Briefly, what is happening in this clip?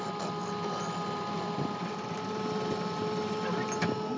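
Wood lathe running steadily with a turning tool cutting the spinning segmented wooden bowl.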